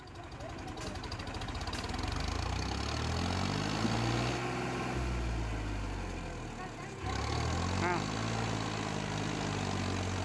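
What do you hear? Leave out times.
ACE DI 6565 tractor's diesel engine working hard under the load of an overloaded sugarcane trailer, heavy enough at the back to lift the tractor's front wheels off the road.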